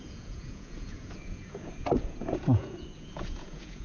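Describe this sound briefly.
Tropical forest ambience.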